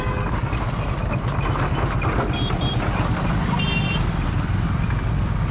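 Motorcycle engines running with a steady low rumble, with horns sounding over it: one at the start, two short beeps about two and a half seconds in, and another brief honk about four seconds in.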